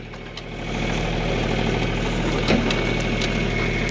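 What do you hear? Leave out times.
John Deere compact tractor's diesel engine running steadily while it powers a backhoe digging and dumping soil.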